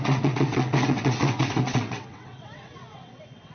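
Dhol drums beating fast with crowd voices over them, cutting off about two seconds in and leaving quieter voices.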